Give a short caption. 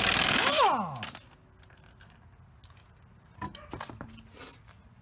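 Pneumatic impact wrench spinning a lug nut off.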